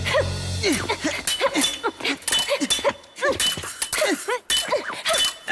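Fencing blades clashing in a rapid series of metallic clinks, with short grunting cries from the fencers between the strikes.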